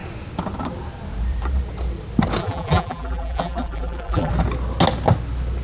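Scattered small metal clicks and taps, with two sharper ones about five seconds in, as pliers bend and curl over a cotter pin on a vertical rod panic device's rod connection.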